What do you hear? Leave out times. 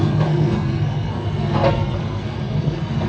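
Train running, heard from inside the rear of the train: a steady rumble of wheels on rail.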